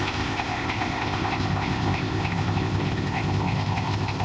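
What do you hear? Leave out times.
Combine harvester running steadily while cutting wheat: a continuous engine drone with a strong low hum.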